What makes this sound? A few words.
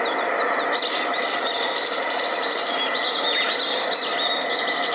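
bird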